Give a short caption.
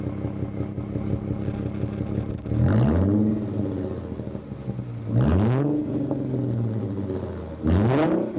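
Mercedes-Benz C240's V6 starting through a straight-pipe exhaust with no resonator or mufflers from the catalytic converters back: a brief crank.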